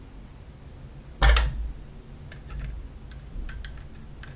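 A plastic miniature and its plastic base being handled: one sharp plastic click about one and a half seconds in, with a dull handling rumble under it, then a scatter of light ticks and taps as the model is settled on the base.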